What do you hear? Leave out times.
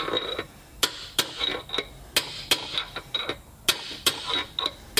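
Hammer striking a steel driver tube.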